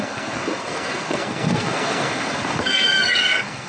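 A gull caught in fishing line gives one high, wavering cry lasting under a second near the end, over sea water washing on rocks. A dull knock comes about one and a half seconds in.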